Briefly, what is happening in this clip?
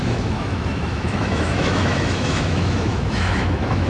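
Double-stack intermodal freight cars rolling past, their wheels rumbling and clacking on the rails.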